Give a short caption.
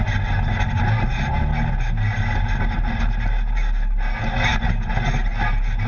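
Side-by-side UTV's engine running under way, heard from inside the open cab, its note rising and falling with the throttle over a steady rushing noise.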